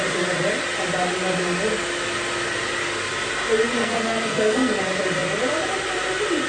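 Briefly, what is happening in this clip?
Handheld hair dryer running steadily while blow-drying hair: a constant rush of air with a steady motor hum.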